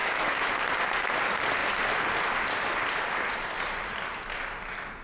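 Concert audience applauding, the clapping gradually thinning and dying away toward the end.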